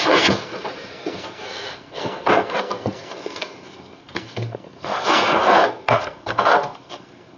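A rigid cardboard trading-card box being opened by hand: the lid and inner box rub and scrape against the outer box in a few short bursts, the longest about five seconds in.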